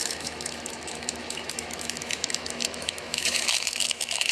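Foil Pokémon TCG booster pack crinkling as it is handled and torn open, with the crinkling growing denser and louder near the end.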